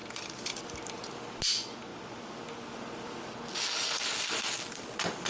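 Wooden matches struck and lit: a sharp click about one and a half seconds in, then the hiss of the match heads flaring for over a second, followed by a couple of small ticks.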